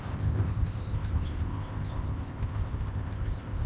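Many small birds chirping in a quick, scattered series of short, falling high notes, over a steady low rumble.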